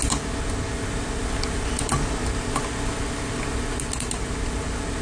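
Sharp clicks at a computer: a quick few right at the start, single clicks about two seconds in and just under three, and a cluster of about four around four seconds in, over a faint steady hum.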